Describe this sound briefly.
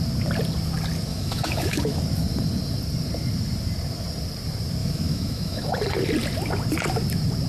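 Water sloshing and splashing around a person wading chest-deep through a farm dam.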